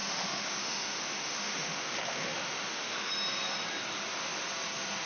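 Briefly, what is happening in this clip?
Cup filling and sealing machine running.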